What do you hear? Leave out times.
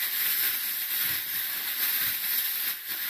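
Plastic bag rustling and crinkling as it is shaken hard with zucchini slices, flour and salt inside, a continuous rough rustle with a few dull soft knocks of the slices.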